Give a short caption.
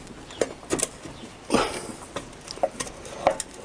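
Irregular metallic clinks and knocks of a motorcycle rear wheel, with its brake disc and loose wheel spacers, being worked by hand into the swingarm.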